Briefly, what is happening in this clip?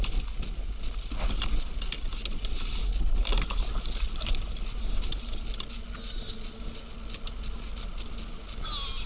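Wind rumbling on the microphone, with water lapping against a kayak and scattered clicks of fishing tackle and pliers being handled.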